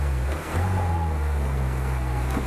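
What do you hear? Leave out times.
UAZ-469 engine revving hard under load as the vehicle pushes through a muddy creek, with water splashing.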